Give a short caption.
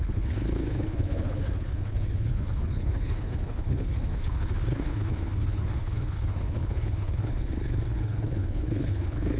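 Motorcycle engine running steadily at low city-riding speed, under a heavy, constant low rumble of wind on the microphone.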